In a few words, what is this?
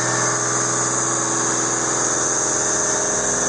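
diesel engine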